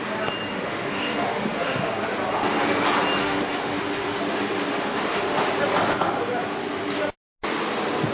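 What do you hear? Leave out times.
Factory workshop din.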